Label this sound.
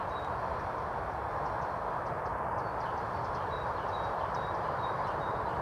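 wind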